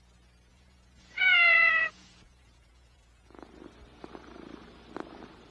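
A kitten's single meow about one and a half seconds in, lasting under a second and dropping slightly in pitch. Faint scattered clicks and crackle follow in the last two seconds.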